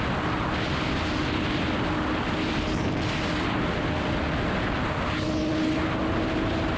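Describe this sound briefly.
Sport motorcycle engine running at steady high revs, heard from the bike over heavy wind rush at road speed.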